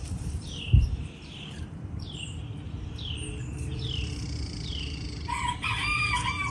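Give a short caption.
Roosters crowing several times.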